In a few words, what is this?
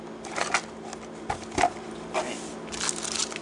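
foil wrapper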